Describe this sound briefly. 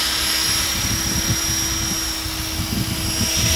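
Tarot 500 electric radio-controlled helicopter flying, its motor and rotor giving a steady whine while the blade noise sweeps up and down in pitch as it passes back and forth. Low gusts buffet the microphone several times.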